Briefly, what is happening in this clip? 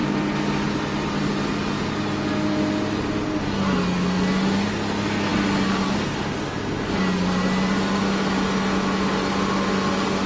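Komatsu PC300 hydraulic excavator's diesel engine running hard with the hydraulics working, its note dipping several times as the boom and bucket take load while the machine, bottomed out on a soft earthen dam, is worked to get free.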